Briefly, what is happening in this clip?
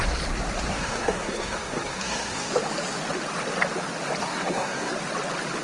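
Steady rush of flowing river water.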